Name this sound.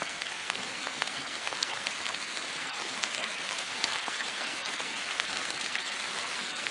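rain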